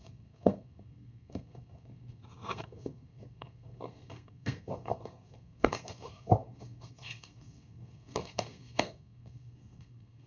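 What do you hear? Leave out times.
Tarot cards being shuffled and handled, with irregular soft clicks and slaps as the cards are riffled and laid down on the table.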